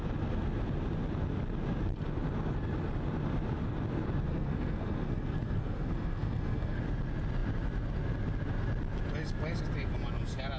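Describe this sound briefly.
Steady road and wind noise inside a car at highway speed, a constant low rumble.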